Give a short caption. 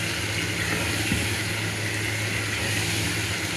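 Chicken pieces and green chillies frying in a pan, sizzling while being stirred.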